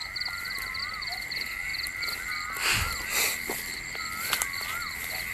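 Dusk chorus of field insects, a steady high buzz and a fast pulsing chirp, with short rising-and-falling animal calls repeating over it. A rustle with a low thump comes about two and a half seconds in.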